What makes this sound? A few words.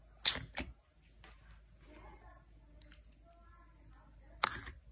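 slime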